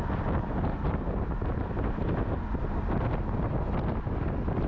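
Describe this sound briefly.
Steady wind buffeting on the microphone with tyre and road noise from a car driving along, heard from its open trunk.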